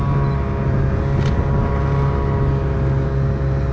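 Snowmobile engine running at a steady speed while riding over snow, with a brief sharp click about a second in.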